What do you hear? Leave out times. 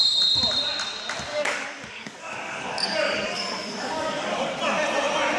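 Basketball game sounds in a reverberant gym: the ball bouncing on the hardwood-style court as it is dribbled, with players and spectators calling out. Brief high squeals break through several times.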